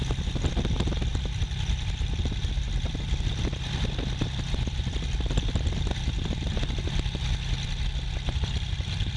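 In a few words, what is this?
airplane engine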